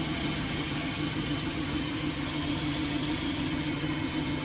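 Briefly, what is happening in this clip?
HAAS TM-3P vertical machining center's spindle and end mill cutting metal, a steady high-pitched whine over a lower hum.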